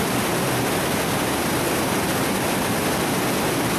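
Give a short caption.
Steady rush of a mountain stream cascading through a rocky gorge, an even, unbroken hiss of water.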